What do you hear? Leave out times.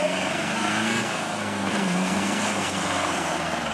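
2012 Troller T4's 3.0 turbo-diesel engine pulling under load as the jeep climbs a rutted dirt trail, its pitch rising and dipping with the throttle.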